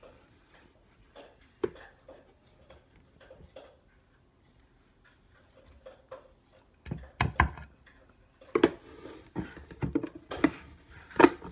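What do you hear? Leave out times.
A plastic measuring cup scooping oat flour and tapping against a wooden mixing bowl: scattered knocks and clatters, with quiet stretches between.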